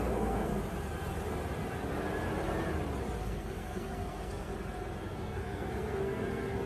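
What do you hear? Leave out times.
Combine harvester's diesel engine running steadily with a deep drone.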